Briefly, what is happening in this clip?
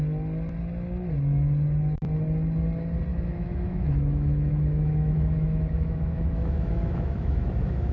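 A 780-whp tuned BMW M4's twin-turbo inline-six is run at full throttle from a roll up to about 150 mph. Its note climbs through several quick upshifts, each a sharp drop in pitch, heard from inside the cabin.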